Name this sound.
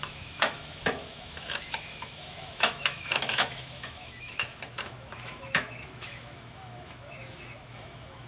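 wrench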